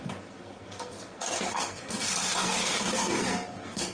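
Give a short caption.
Steel dishes and utensils clattering and scraping in a stainless steel kitchen sink as they are washed by hand, with sharp knocks now and then.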